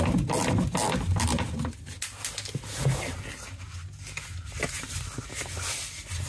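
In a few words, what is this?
ratchet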